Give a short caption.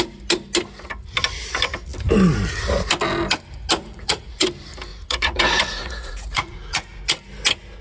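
Socket ratchet clicking in quick runs of sharp ticks as it winds a rusty nut off a Range Rover L322's rear upper suspension bush bolt, the nut now turning after being heated and hammered.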